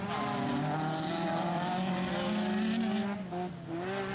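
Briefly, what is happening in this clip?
Several autocross cars' engines revving hard on a dirt track, pitch rising and falling with gear changes and lifts off the throttle.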